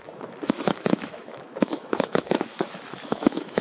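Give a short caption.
Fireworks going off in a dense, continuous run of bangs and crackling, with a short falling whistle now and then.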